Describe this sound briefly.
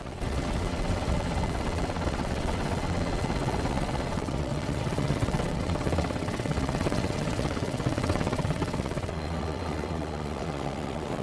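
NH90 Caïman military transport helicopter, its rotor and turbines running steadily across several shots.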